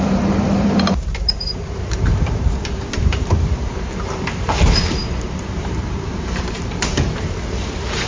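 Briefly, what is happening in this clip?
Steady low drone of a ship's machinery heard inside the accommodation.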